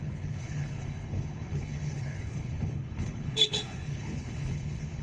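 Steady low engine and road rumble heard from inside a moving car's cabin, with a brief horn toot about three seconds in and a sharp click near the end.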